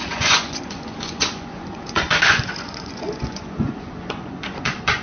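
Small plastic Lego pieces clicking and rattling as they are handled, in scattered taps with a louder cluster a little before halfway.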